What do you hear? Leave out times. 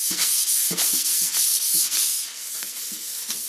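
A piece of kraft paper rubbed back and forth over a tung-oiled cherry tabletop, a dry hiss with each stroke, burnishing off dust nibs to leave the cured finish smooth without changing its sheen.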